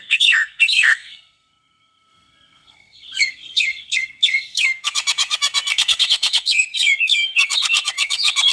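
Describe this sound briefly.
Male Javan myna singing: bursts of varied chirps, whistles and harsh squawks.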